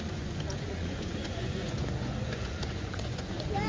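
Footsteps of someone walking along a cobbled path, over a low, steady rumble, with a few faint clicks. A voice begins right at the end.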